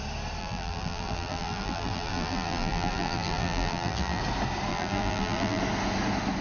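Caterpillar D7R crawler bulldozer's diesel engine running steadily under load as the dozer pushes a blade-load of earth.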